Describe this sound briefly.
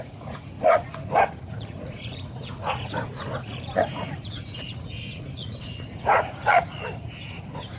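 Dogs barking in play, short single barks and quick pairs scattered at irregular intervals while they wrestle and chase.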